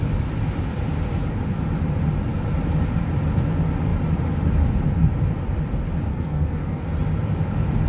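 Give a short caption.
Steady low rumble of a van driving on the road, engine and tyre noise heard from inside the cabin.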